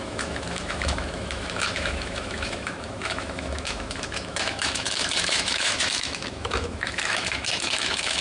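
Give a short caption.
Plastic seasoning sachets and packaging crinkling and tearing as they are handled and emptied.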